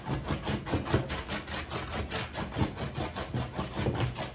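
A small two-handled rocking mincing knife (makhrata) chopping jute mallow (mulukhiyah) leaves on a metal tray, in fast, even strokes about five a second, mincing the leaves fine.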